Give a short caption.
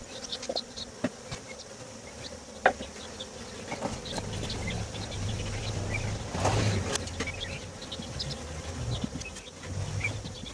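Honeybees buzzing around an opened Langstroth hive.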